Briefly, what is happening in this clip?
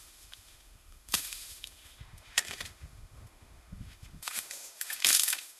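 Axe chopping into tree branches.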